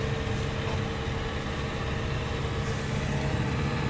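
GAZelle van's Cummins diesel engine running steadily, heard from inside the cab as a constant low drone.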